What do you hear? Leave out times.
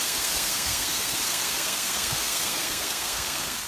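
Steady rush of a shallow mountain stream and small waterfalls cascading over rocks.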